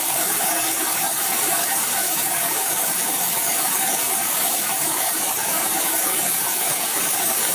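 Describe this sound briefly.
Sawmill band saw running and ripping keruing timber: a steady, loud machine noise with a hissing cut.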